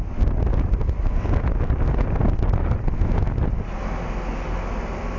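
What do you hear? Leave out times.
2003 Rheem Classic 1.5-ton heat pump outdoor unit running in heat mode: steady hum of the compressor and condenser fan.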